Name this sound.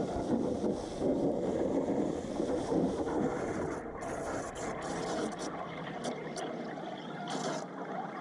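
garden hose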